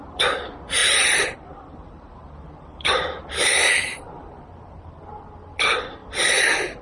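A man doing freediver's recovery breathing: three cycles, each a brief passive exhalation followed by a longer, forceful intake of breath, about every two and a half seconds.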